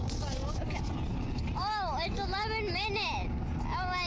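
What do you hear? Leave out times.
Loud, steady road and wind rumble inside a car moving at highway speed. High-pitched voices call out over it again and again.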